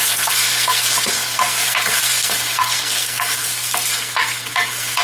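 Chopped tomatoes and onions sizzling in hot oil in a stainless steel pan while being stirred with a wooden spatula. The spatula knocks against the pan in repeated short, ringing taps over the steady sizzle.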